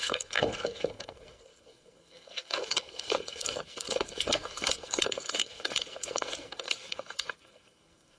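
Rapid jingling and rattling from a camera harness on a running dog, broken by a short pause about one and a half seconds in, then stopping for good nearly two seconds before the end.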